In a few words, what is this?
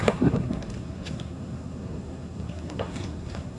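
paper bag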